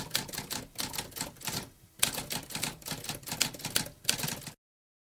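Typewriter typing: a rapid run of sharp key strikes, a brief pause a little before halfway, then more typing that stops suddenly about four and a half seconds in.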